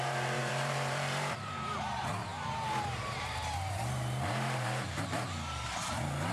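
Monster truck engine revving hard, held at high revs for nearly two seconds while the truck wheelies, then blipped up and down several times.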